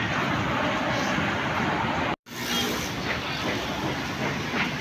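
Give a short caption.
Steady hiss of rain falling on a wet street, with passing traffic mixed in.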